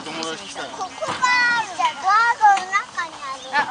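Young children's high-pitched voices chattering and calling out over one another, with one long high call about one and a half seconds in.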